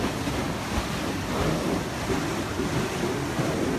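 The Mark Twain Riverboat's stern paddlewheel churning the river, a steady rushing splash of water thrown off the turning paddles.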